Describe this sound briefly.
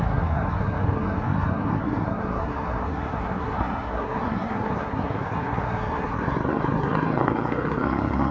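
Busy city street traffic: a steady din of car engines and tyres, with several vehicles passing whose engines rise and fall in pitch.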